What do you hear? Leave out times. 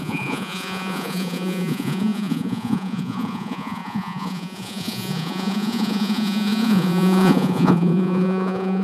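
Rally car engine at full throttle on a loose-surface stage.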